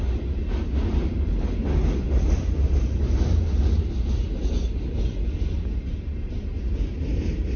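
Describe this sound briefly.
Coal train's freight cars rolling past: a steady low rumble of steel wheels on rail.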